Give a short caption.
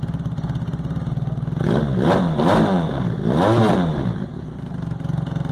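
Motorcycle engine idling through an aftermarket slip-on silencer, with throttle blips that rise and fall several times.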